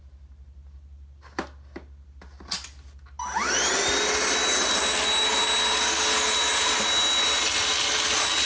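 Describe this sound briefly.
A few sharp clicks.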